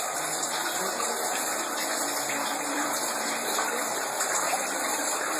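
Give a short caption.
Kitchen hot-water tap running at full flow, water gushing steadily into the sink. The strong pressure comes from a gas water heater whose coil has just been descaled with vinegar.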